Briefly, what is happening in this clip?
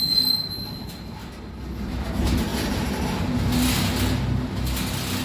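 A steady, loud low rumble.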